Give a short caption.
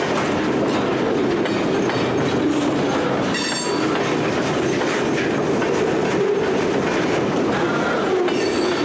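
Heavily loaded freight flatcars rolling past close by: a steady rumble with the clickety-clack of steel wheels over the rail.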